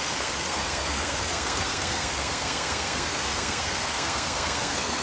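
Heavy rain pouring down steadily, an even, unbroken hiss of rainfall.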